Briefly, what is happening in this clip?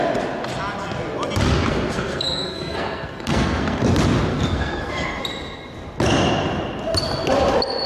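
A basketball bouncing and thudding on a hardwood gym floor during play, with short high sneaker squeaks and players' voices, echoing in a large hall.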